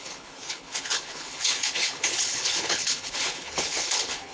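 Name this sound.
cardboard box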